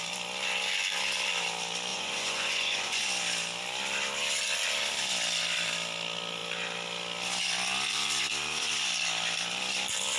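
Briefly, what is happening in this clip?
Backpack brush cutter's petrol engine running at high revs.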